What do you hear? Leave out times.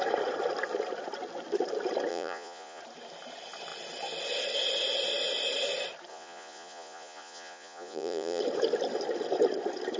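Scuba diver breathing through a regulator underwater: a hissing inhale through the regulator.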